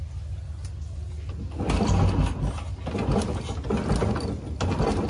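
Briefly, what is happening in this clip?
Royal Enfield Bullet single-cylinder motorcycle being started.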